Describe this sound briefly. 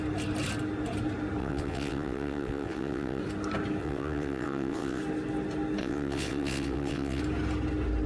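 JUKI industrial sewing machine stitching along the lines of a paper pattern sheet, over a steady motor hum, with irregular sharp clicks.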